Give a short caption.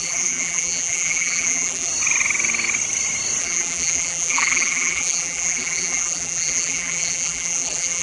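Night swamp chorus.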